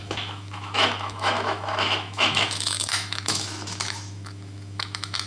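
Handling noise from a small metal panel-mount jack being fitted through a clear acrylic plate: scraping rustles and light clicks, with one sharp click about two and a half seconds in and a few quick clicks near the end.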